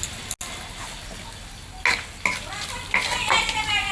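A few light, sharp clicks and taps of a utensil against an iron kadai, starting about two seconds in after a near-silent stretch, with a short wavering call near the end.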